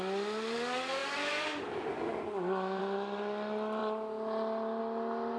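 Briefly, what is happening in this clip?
Porsche GT4's 3.8-litre flat-six through a valved exhaust with catted sport headers, valves open, accelerating hard away.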